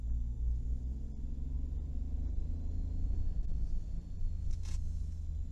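Car engine and tyre rumble heard from inside the cabin while driving on a wet road, with a brief hiss about five seconds in.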